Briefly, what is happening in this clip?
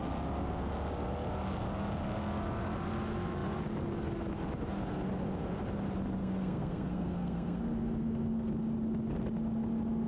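Race car engine heard onboard, running at steady high revs.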